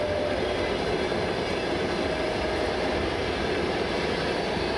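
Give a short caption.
Passenger coaches of a long express train passing close by at speed: a steady rush and rumble of steel wheels on the rails.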